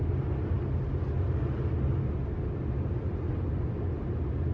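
Steady low background rumble with an even hiss above it, with no distinct knocks or clicks.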